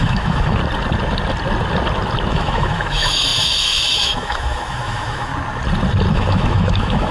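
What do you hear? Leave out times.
Scuba diver breathing through a regulator underwater.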